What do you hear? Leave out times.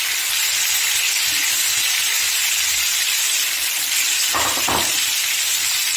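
Marinated chicken pieces sizzling in hot oil in a frying pan: a steady frying hiss.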